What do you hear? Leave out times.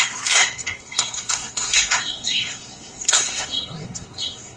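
Pruning shears snipping grapevine canes during winter pruning, a series of sharp irregular clicks with the rustle of woody canes being handled.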